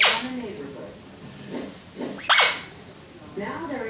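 Puppy barking sharply: two quick barks at the start and a third about two seconds in, each falling quickly in pitch. Television talk runs quietly in the background.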